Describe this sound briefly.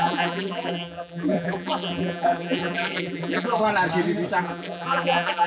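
Men's voices talking in the background, not close to the microphone, over a steady high-pitched drone of insects.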